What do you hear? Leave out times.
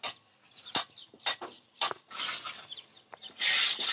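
Steel mason's trowel scraping and clinking on wet cement mortar along the top of a brick wall, in many short, uneven strokes with a few longer scrapes.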